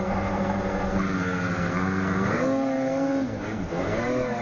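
Polaris Matryx Assault 850 snowmobile's two-stroke Patriot 850 twin running under throttle. The revs hold steady at first, then rise about halfway through as the sled picks up speed. Near the end they dip briefly and climb straight back up.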